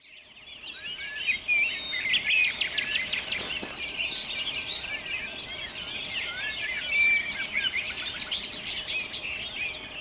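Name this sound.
birds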